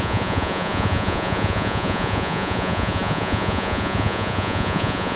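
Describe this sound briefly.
Steady rush of water pouring over a small stepped weir into a shallow river, a constant even noise.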